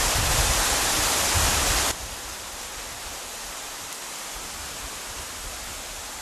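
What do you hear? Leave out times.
Steady rush of a waterfall pouring into a pool.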